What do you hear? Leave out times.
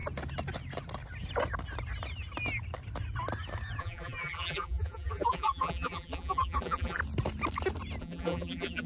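A flock of hens clucking softly while pecking feed pellets from a small plastic feeder, with many sharp taps of beaks on the pellets and plastic.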